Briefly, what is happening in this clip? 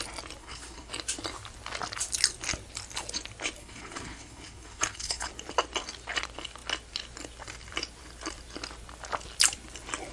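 A person chewing a mouthful of soft bread close to the microphone, with a steady run of small, irregular wet mouth clicks and crackles.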